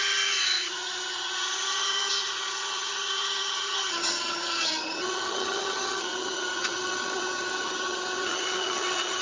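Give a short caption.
Small high-speed rotary tool fitted with wire-brush and buffing wheels, scrubbing rust off small steel parts.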